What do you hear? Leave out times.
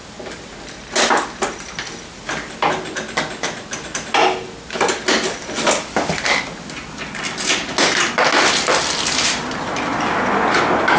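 Hands working on a Yamaha Gear 50cc scooter: a string of irregular clicks, knocks and rattles of its plastic body parts and metal fittings as they are handled, with a few louder knocks.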